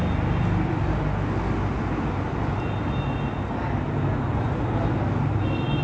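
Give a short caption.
Steady low background rumble and hiss.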